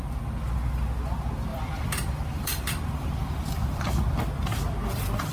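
Several sharp clicks and small knocks of garden hose gear being handled, most of them in the second half, over a low steady rumble.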